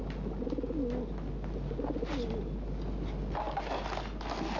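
Pigeons cooing in low, wavering coos, with a few brief clicks or knocks about three and a half to four and a half seconds in.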